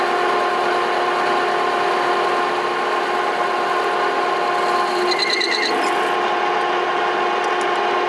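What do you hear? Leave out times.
A few clicks and knocks as a steel bearing roller is set in a metal lathe's chuck.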